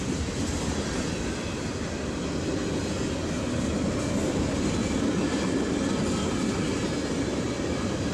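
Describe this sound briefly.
Freight train of tank cars rolling past close by: a steady rumble of steel wheels on the rails that keeps up without a break.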